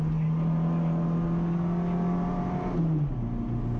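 Competition car's engine heard from inside the cockpit, pulling hard at a steady high pitch, then dropping to a lower pitch about three seconds in.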